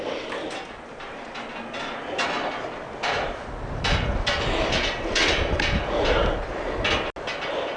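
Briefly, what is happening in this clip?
A man breathing hard through exertion and fear, in repeated heavy breaths, with irregular footsteps and knocks on metal stair grating.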